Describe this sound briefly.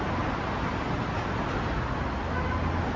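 City road traffic passing close by.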